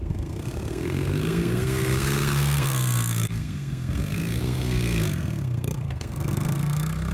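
Honda CRF70 pit bike's small single-cylinder four-stroke engine revving up under throttle as the bike rides past, rising in pitch to its loudest, dropping sharply about three seconds in, revving again briefly and then running steadily.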